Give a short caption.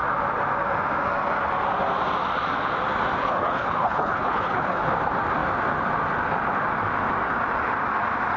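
Steady rushing road and traffic noise heard while riding a bicycle across a bridge path, with a faint tone that drifts slowly in pitch.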